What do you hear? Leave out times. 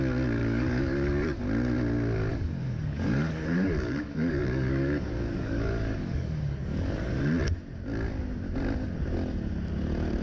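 Racing quad ATV's engine revving up and down as it accelerates out of corners and backs off into them, heard from the quad itself.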